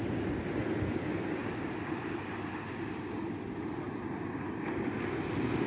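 Small waves breaking and washing up a sandy shore, a steady rush of surf, with wind on the microphone; it swells a little near the end as a wave breaks.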